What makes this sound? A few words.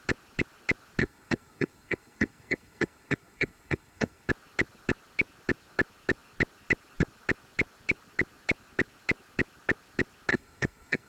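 ticking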